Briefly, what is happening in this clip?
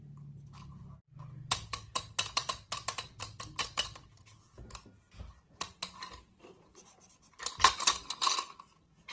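Small plastic toy-kitchen pieces clicking and clattering as they are handled and dropped one after another into a small cup, in quick bursts with short pauses.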